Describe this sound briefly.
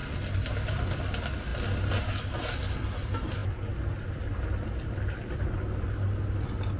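Soup being cooked in a pot: stirring, with scattered sharp knocks and clinks of a utensil against the pot over a steady low hum.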